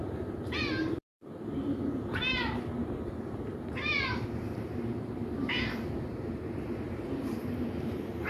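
Kitten meowing: five short, high-pitched meows, spaced about one and a half to three seconds apart.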